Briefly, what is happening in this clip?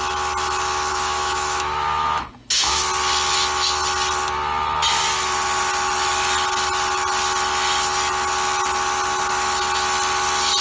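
Airbrush compressor running steadily with an even motor whine, and air hissing from a gravity-feed airbrush as it sprays acrylic paint, the hiss swelling and easing as the trigger is worked.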